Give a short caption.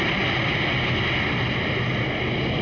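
A Boeing 777-300ER's two GE90-115B turbofans at high thrust as the airliner rolls past on the runway: a loud, steady jet roar with a high fan whine over a deep rumble.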